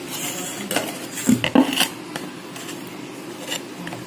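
A spoon scraping and knocking against a steel mixer-grinder jar as thick cake batter is scooped and poured out into a bowl: a handful of scattered clinks, the loudest just under two seconds in.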